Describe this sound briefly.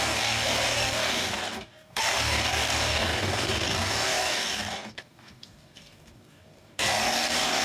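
Ryobi cordless jigsaw with an aftermarket Diablo blade cutting through the galley countertop of a boat.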